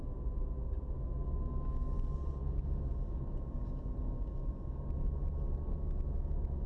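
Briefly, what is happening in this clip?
Car engine and road rumble heard from inside the cabin.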